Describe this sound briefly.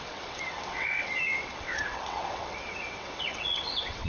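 Songbirds chirping and singing in short, varied phrases over a faint steady outdoor hiss.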